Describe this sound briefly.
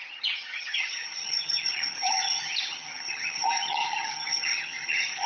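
Many small birds chirping and twittering over a steady high whine.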